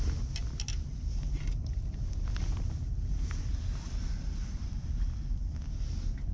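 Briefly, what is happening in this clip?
Wind buffeting a chest-mounted action camera's microphone: a steady low rumble.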